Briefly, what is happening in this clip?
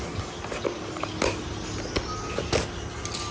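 A small cardboard box handled and turned in the hands, with a string of sharp taps and knocks against the cardboard.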